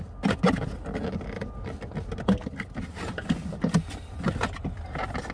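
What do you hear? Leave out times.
Hands handling plastic car interior trim and wiring: irregular small clicks, knocks and rattles as the kick panel is worked and the wires are tucked along it, over a steady low rumble.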